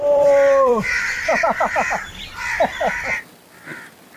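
Crow-like birds calling: one drawn-out call that drops in pitch at its end, then a quick run of short falling caws about one and a half seconds in and a few more near three seconds. The calls die away in the last second.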